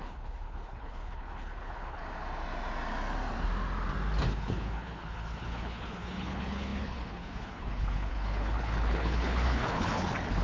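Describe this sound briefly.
Heavy diesel trucks passing one after another, engines running low and tyres humming, with the engine pitch climbing in steps as a truck pulls away through its gears.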